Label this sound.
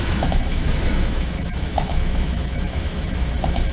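computer mouse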